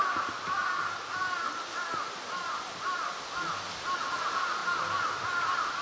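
A bird calling over and over in a rapid string of short, similar notes.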